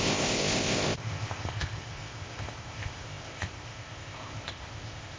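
Spring water rushing over rocks, cut off abruptly about a second in. Then hand hoes chop into earth and stones, with sharp separate strikes about once a second.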